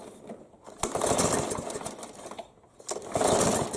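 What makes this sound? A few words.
lawn mower engine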